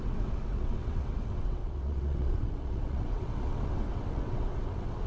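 Cabin noise of a Suzuki Swift Sport (ZC33S) cruising on an expressway: a steady low road and tyre rumble, with the 1.4-litre turbo four-cylinder engine humming faintly underneath.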